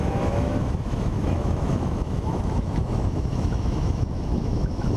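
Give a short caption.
Car engine running hard at high revs on an autocross course.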